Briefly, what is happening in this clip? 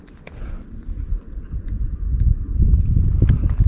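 Fishing reel's drag clicking as a big smallmouth bass pulls line during the fight: a run of rapid clicks.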